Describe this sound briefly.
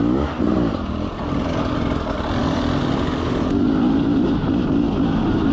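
Enduro motorcycle engine running under way, its pitch rising and falling over and over as the throttle is opened and closed.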